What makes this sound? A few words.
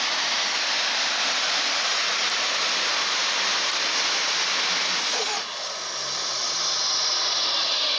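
tractor engine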